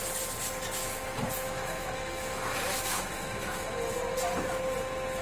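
A steady machine hum fills the plywood factory, with intermittent short scratches and clicks as thin wood veneer strips are handled and laid on plywood sheets.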